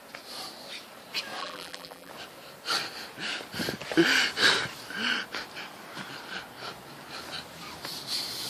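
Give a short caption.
A person coughing hard.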